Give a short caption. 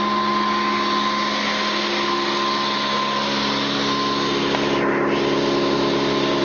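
Hoover Commercial upright vacuum cleaner switched on with a click.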